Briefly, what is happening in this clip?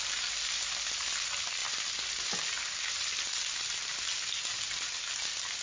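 Eggplant, shallots and lemon basil sizzling in hot oil in a nonstick wok: a steady crackling hiss.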